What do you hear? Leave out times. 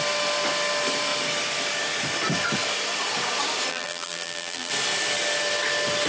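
Several robot vacuums running at once on a wooden floor: a steady whir of motors and brushes with a thin high whine, broken by a few short knocks.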